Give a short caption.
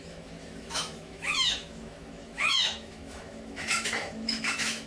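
Five short high calls, each gliding quickly downward in pitch, like an animal or bird call.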